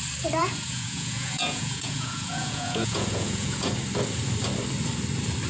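Instant noodles boiling in water in an aluminium pot, stirred with a metal spoon: a steady bubbling hiss, with a sharp clink of the spoon against the pot a little under one and a half seconds in and a lighter one half a second later.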